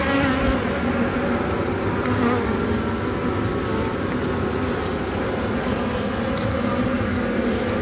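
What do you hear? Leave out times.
A large honeybee colony buzzing over its opened comb nest in a steady, dense hum. Now and then a single bee whines past close by.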